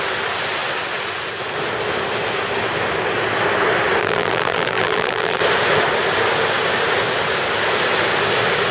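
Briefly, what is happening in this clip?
Ocean surf: waves breaking and washing up the beach in a continuous rush that swells and eases gently in loudness.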